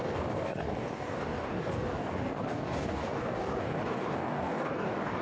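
Steady, loud rushing rumble of wind and motion noise on the microphone, with no distinct hoofbeats standing out.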